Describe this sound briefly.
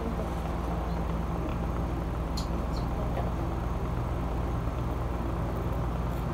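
Steady low background rumble.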